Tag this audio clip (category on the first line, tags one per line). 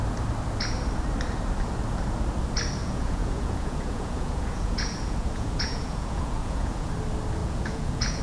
Soundscapes > Nature
alice-holt-forest
artistic-intervention
field-recording
modified-soundscape
natural-soundscape
nature
raspberry-pi
sound-installation
soundscape
weather-data